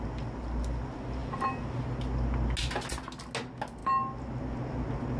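A few light clicks and metallic clinks from small scrap parts of a dismantled microwave oven being handled and set down. The loudest comes about two and a half seconds in, followed by a short ringing clink about a second later.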